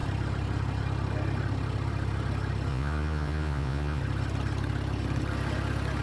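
A passenger boat's engine running steadily under way, a constant low hum with the rush of the river and wind mixed in.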